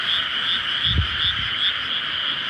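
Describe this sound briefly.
Steady night chorus of frogs and insects, a high pulsing trill over a lower, denser chorus. A few short low thumps break in.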